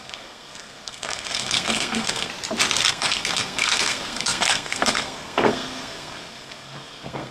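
Paper crinkling and rustling as it is handled, a quick irregular run of crackles lasting about four seconds and ending with a sharper rustle.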